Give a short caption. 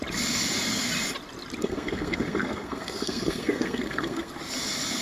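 Scuba diver breathing through a regulator underwater: short hissing inhalations alternating with longer spells of bubbling, gurgling exhalation, several breaths in a row.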